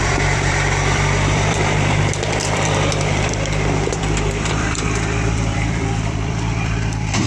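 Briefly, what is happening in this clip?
Pickup truck engine running as it drives off-road, with a few knocks over the top.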